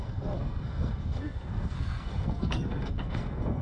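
Wind buffeting the microphone over a steady low rumble of the boat on open water, with faint voices. About three seconds in come a few sharp knocks as the gaffed yellowfin tuna is hauled over the gunwale onto the deck.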